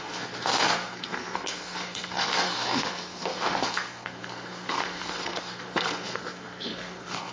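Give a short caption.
A sheet of paper rustling and crinkling as a small child handles it, in short irregular bursts.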